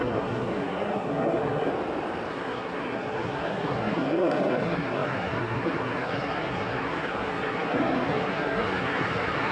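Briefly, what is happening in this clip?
Airbus A319-132 jet engines rolling out on the runway after touchdown.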